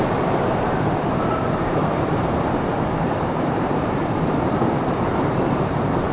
Postojna, Slovenien - Train inside Postojna cave
This beutiful train ride is like an Indiana jones adventure, that is nice to listen to, and truely beautiful to expirience. I Daniel was siting in front with my tascam recorder.
Postojna, Slovenia, 7 September 2014, ~14:00